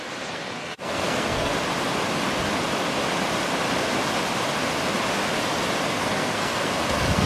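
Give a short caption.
Steady rush of the Frido river's water over rocks.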